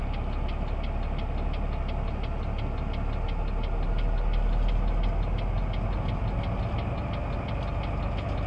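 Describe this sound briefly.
A semi truck's engine running steadily at cruising speed, heard from inside the cab, with a fast, even pulsing and road noise underneath.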